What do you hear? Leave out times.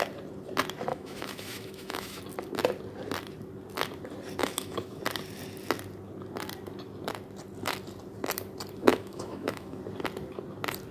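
Raw basmati rice grains being chewed, with irregular sharp crunches.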